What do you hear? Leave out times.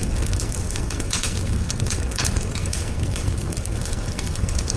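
Split-log wood fire crackling and popping in a stone fire pit, many sharp snaps over a steady low rumble.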